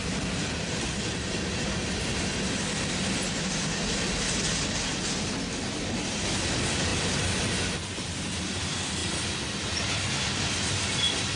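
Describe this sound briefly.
Freight train of tank cars and covered hoppers rolling past close by: a loud, steady noise of steel wheels on rail.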